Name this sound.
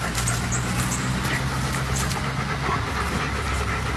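dog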